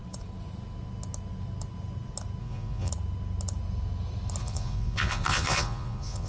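Typing on a computer keyboard: scattered key clicks, then a quick run of about five louder keystrokes about five seconds in.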